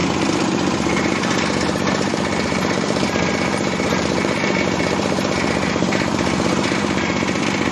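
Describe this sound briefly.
Engine-driven oil palm frond chopper running under load, its blades shredding a palm frond fed into the hopper; a loud, steady mechanical din with no let-up.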